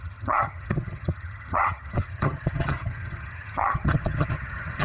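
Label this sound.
dog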